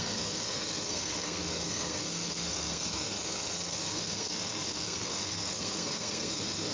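Bitter gourd rings frying in a little oil on a flat tawa over a low flame: a steady sizzling hiss.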